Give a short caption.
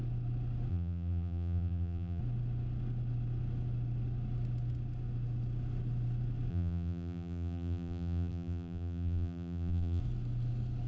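Wave solder machine running, its pump driving the molten solder wave: a steady, loud low hum.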